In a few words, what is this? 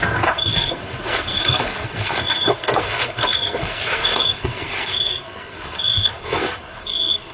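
rustling, chirp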